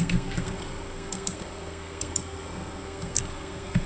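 Computer mouse clicking and its scroll wheel ticking: a scattering of faint, sharp clicks over a steady low hum.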